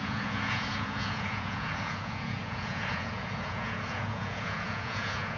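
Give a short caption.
Case IH combine harvester running under load as it harvests soybeans: a steady engine drone with the rush of the threshing machinery.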